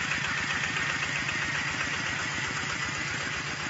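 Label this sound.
walking tractor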